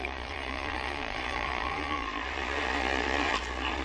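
Baseball telecast playing quietly through a TV's speakers: faint ballpark crowd noise over a steady low hum, with no commentary.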